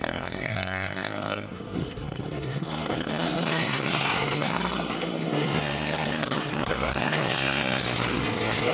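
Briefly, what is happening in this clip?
Racing quad (ATV) engines revving hard as they approach and pass on a dirt track, the engine note rising and falling as the throttle changes.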